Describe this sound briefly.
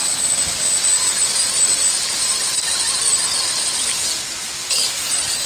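Shallow stream running over gravel.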